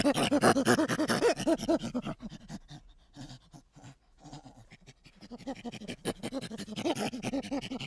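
An animal calling in a rapid run of short pitched pulses, several a second; it fades out about two seconds in and starts again about three seconds later.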